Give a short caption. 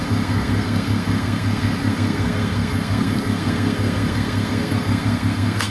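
Scattered clicks and knocks.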